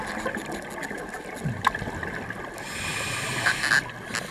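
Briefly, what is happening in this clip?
Underwater sound picked up through a camera's waterproof housing.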